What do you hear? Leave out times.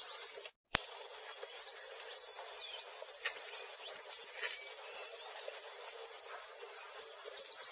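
Nature soundscape of insects trilling steadily at a high pitch, with small birds chirping in short rising and falling calls.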